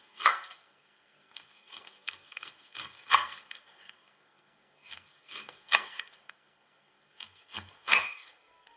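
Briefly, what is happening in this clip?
Kitchen knife slicing kernels off upright sweet corn cobs on a wooden cutting board.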